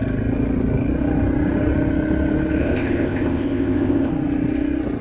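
Yamaha dirt bike engine running at a steady pitch under throttle, easing off about five seconds in.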